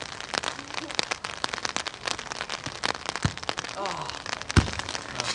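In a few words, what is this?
soccer ball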